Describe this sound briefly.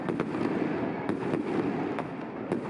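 Aerial fireworks going off.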